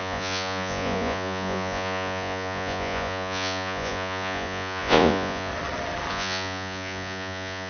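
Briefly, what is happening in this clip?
Homemade motorized art-making machine running with a steady hum and a faint whine.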